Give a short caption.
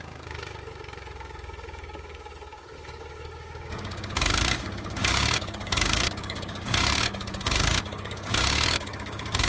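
Tractor engine sound running and revving in several cut-together stretches.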